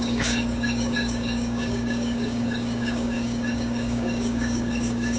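A wire whisk stirring gravy in a metal saucepan, giving faint irregular light ticks against the pan with one sharper click about half a second in, over a steady low hum.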